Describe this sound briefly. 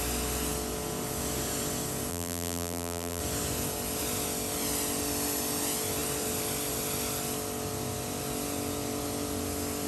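Pressure washer running: a steady motor hum under the hiss of the water jet spraying over a motorcycle, the hiss shifting in tone as the jet moves across the bike.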